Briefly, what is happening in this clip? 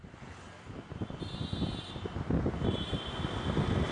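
City road traffic: cars and scooters passing, with a couple of short high-pitched tones over the traffic.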